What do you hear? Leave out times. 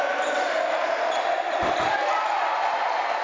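Live game sound in a basketball gym: crowd voices and shouts throughout, with the ball bouncing on the hardwood court.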